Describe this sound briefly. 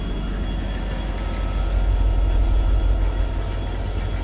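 Diesel locomotive cab with the WDP4D's EMD two-stroke V16 running in a low, steady rumble as it creeps forward in a low throttle notch.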